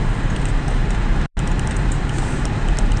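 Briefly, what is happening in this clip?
Steady low rumble of background room noise with faint high ticks.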